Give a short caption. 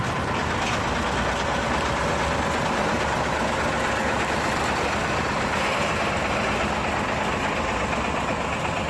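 Heavy diesel truck engine running steadily, from a Hino 500 dump truck and trailer.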